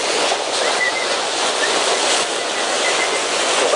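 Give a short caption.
Sea water rushing and splashing along a ship's bow as it moves under way, with wind buffeting the microphone.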